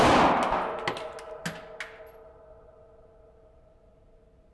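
A single 9×19 mm pistol shot from a VZ-15 prototype handgun, loud and echoing in a small indoor range. A few light metallic clinks follow over the next two seconds as the spent case lands, with a faint ringing lingering.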